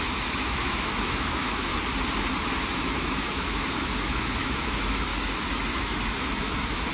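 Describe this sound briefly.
WashTec SoftCare² Pro rollover car wash in its 40-bar contour high-pressure stage: high-pressure water jets spraying steadily over the car, a continuous hiss with a low hum underneath.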